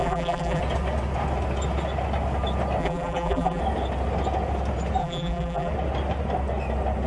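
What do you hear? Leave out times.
Bulldozer diesel engine running steadily under load while pushing sand.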